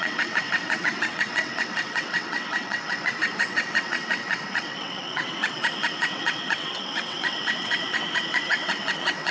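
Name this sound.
animal calls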